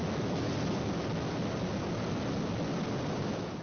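Brown floodwater rushing through the arches of a stone diversion weir: a steady rush of water that fades out near the end.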